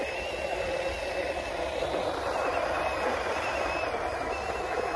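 Tenspeed 9522-3 RC car's electric motor and gears running steadily, with a thin high whine over a noisy drive sound.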